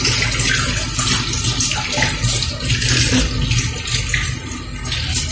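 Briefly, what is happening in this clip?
Kitchen tap running into a stainless steel sink while salted fish are rinsed under it by hand, with small irregular splashes and wet handling. This is the rinse that washes the salt cure off the fish.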